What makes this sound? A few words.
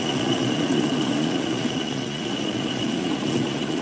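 lathe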